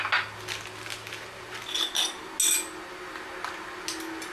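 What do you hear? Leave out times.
Metal measuring spoon clinking against small glass spice jars as ground spices are scooped out and tipped into a plastic zip bag: scattered, irregular clinks and taps.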